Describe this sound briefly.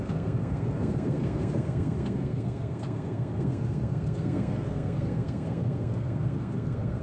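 Hino RK8 bus's six-cylinder turbo-diesel engine running at cruise with tyre and road noise, heard from inside the bus.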